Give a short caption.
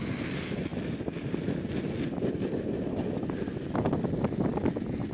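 Steady rumble of a moving vehicle rolling along an asphalt road, mostly road and wind noise.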